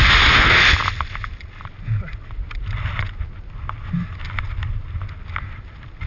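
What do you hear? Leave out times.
Wind rushing over an action camera's microphone and skis hissing through snow during a fast powder descent.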